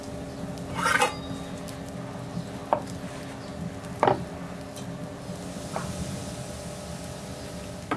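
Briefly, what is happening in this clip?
A knife cutting through soft boiled potatoes, with a few sharp knocks and clicks scattered through.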